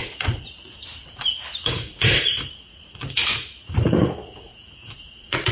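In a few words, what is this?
torque wrench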